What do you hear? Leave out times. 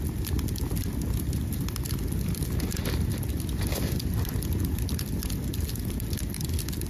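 Firewood burning in a small fire stand, crackling with scattered sharp pops.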